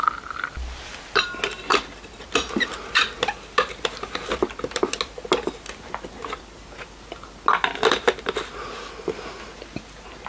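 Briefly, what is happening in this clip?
Water poured from an electric kettle into a stainless steel vacuum flask.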